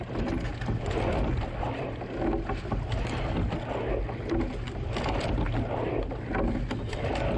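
Water rushing and splashing along a racing single scull's hull at the waterline, surging with each rowing stroke about every two seconds, over a steady low rumble.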